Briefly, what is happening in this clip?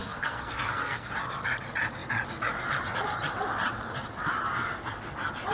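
Belgian Shepherd dogs (a Groenendael and a Tervueren) making dog sounds as they play, in short irregular bursts.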